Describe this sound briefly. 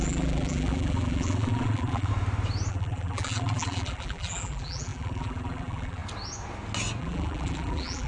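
Small birds chirping, many short rising calls repeated throughout.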